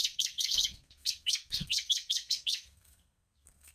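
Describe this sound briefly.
Ciblek (bar-winged prinia) singing hard.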